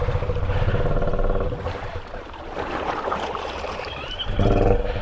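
2021 Honda Rubicon ATV's single-cylinder engine, fitted with an RJWC aftermarket exhaust, running while the quad sits nearly submerged in a pond. It cuts off a little under two seconds in, leaving water sloshing and churning around the machine. It starts back up about four and a half seconds in.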